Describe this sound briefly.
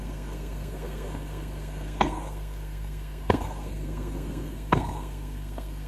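Tennis ball struck back and forth by rackets in a rally on a grass court.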